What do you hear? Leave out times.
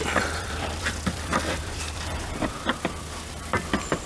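A small screwdriver prises at the plastic windscreen washer jets in a Nissan Note's scuttle panel.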